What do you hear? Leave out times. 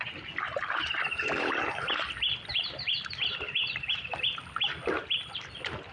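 Squelching and splashing of hands and bare feet working through wet pond mud and shallow water, with many small slaps and clicks.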